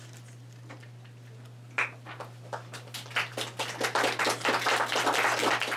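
Small audience applauding: a first clap about two seconds in, then many hands clapping, building to full applause near the end. A steady low hum runs underneath.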